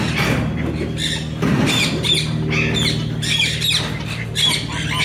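Umbrella cockatoo giving short, harsh squawks, several a second, the angry calls of a cockatoo defending its cage. A steady low hum runs beneath them.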